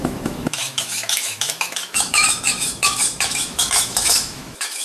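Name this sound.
mixing bowl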